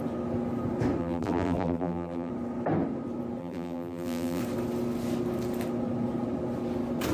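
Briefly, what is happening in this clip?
Stainless steel kitchen cabinet doors and metal things being knocked and shut.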